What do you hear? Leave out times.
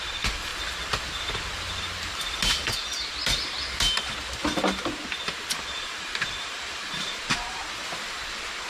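Dry sticks and twigs being handled and broken while a fire is laid.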